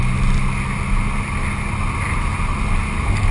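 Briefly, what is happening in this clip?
Audi car driving, heard from a camera mounted by its front wheel.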